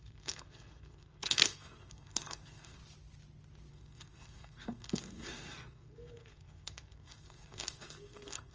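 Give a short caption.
Slime being pressed, poked and pulled with fingers in a plastic jar, giving about a dozen irregular sharp crackles and pops.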